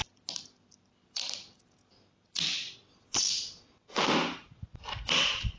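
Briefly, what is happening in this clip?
A series of about ten sharp plastic clacks and taps, spaced irregularly, from stationery being handled and set down on a table: a plastic stencil ruler and a plastic box of twin-tip markers.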